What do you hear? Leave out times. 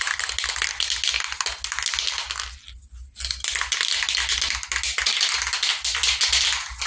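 Aerosol spray-paint can hissing in long bursts.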